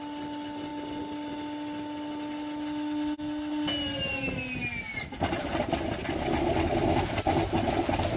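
Antonov An-2's inertia starter whining steadily at speed. About three and a half seconds in, its pitch falls as it is engaged, and about a second and a half later the nine-cylinder radial engine catches and runs roughly.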